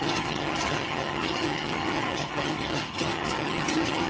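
Thermomix TM6 motor running at speed 5, its blades chopping bacon, onion and chili pieces in the closed mixing bowl.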